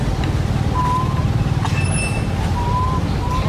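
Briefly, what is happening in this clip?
Short, thin whistled calls repeated at irregular intervals, with quick high chirps in between, over a steady low rumble.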